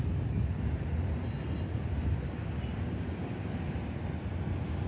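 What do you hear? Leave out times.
Jet airliner engines running as the plane comes in to land.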